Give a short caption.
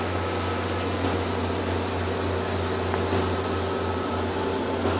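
Passenger train passing: the diesel locomotive gives a steady low hum under thin whines that slowly rise in pitch.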